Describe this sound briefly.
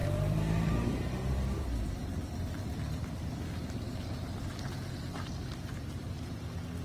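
Car engines running.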